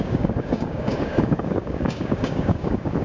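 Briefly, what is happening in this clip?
A 71-623.02 tram running along the track, heard from inside the car.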